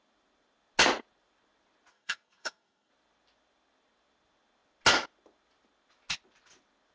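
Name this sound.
BB gun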